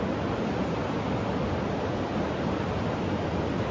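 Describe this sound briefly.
Ocean surf breaking and washing up a sandy beach: a steady rushing of water.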